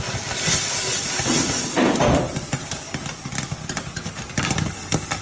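Popcorn kernels popping irregularly in a glass-lidded frying pan over a gas flame, short pops over a steady hiss, with one louder knock about two seconds in.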